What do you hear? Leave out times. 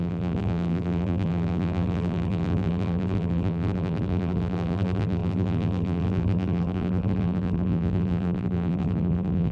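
Ariane 5 ECA rocket lifting off: its Vulcain main engine and two solid rocket boosters firing, a steady, loud rumble that grows slightly louder.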